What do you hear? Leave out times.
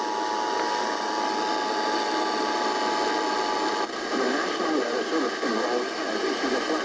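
Emergency Alert System attention signal, the steady two-tone alarm of 853 and 960 Hz, played through a radio's speaker with hiss.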